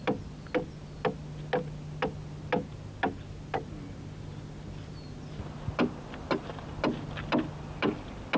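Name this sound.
wood chopping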